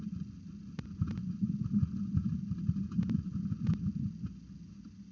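Peregrine falcon flapping its wings hard on the gravel floor of a nest box close to the microphone: an uneven low fluttering rumble of wingbeats with a few sharp clicks mixed in. It is loudest in the middle and dies down near the end.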